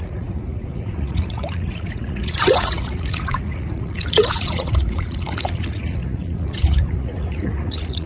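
Gentle sea waves lapping and splashing close by, with two louder gurgling splashes about three and four and a half seconds in and a few smaller plops, over a steady low rumble.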